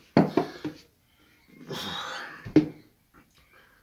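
A man burps loudly about half a second in, from air gulped down while chugging a bottle of milk drink, then breathes out heavily. A single sharp knock sounds just before three seconds in.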